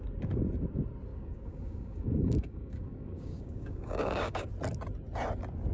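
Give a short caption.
Low, steady rumble of a car's engine and tyres heard from inside the cabin as the car moves off slowly.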